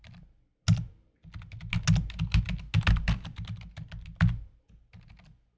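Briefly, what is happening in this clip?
Typing on a computer keyboard in irregular flurries of keystrokes.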